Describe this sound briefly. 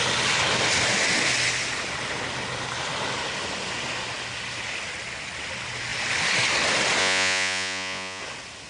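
Small waves breaking and washing up on a sandy beach, three louder breaks over a steady wash, with a low steady hum underneath.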